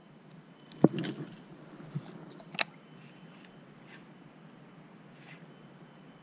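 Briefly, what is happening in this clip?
Handling noise from a baitcasting rod and reel.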